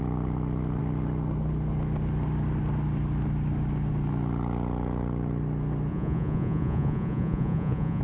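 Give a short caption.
Motorcycle engine running steadily at cruising speed with wind rush, heard from a camera on the moving bike.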